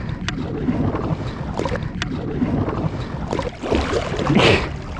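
Water lapping and sloshing around a kayak hull, with a few small sharp knocks, and a louder splash of a paddle blade in the water about four and a half seconds in.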